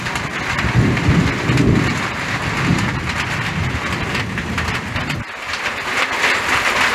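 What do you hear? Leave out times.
Rain and strong wind lashing forest trees in a thunderstorm, a dense steady hiss.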